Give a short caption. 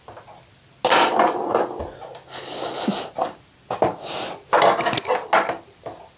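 Black marker pen on a steel frame plate.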